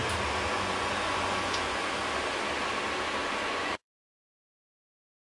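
Grated carrots in ghee sizzling steadily in a covered pan as they steam. The sound cuts to dead silence about three and a half seconds in.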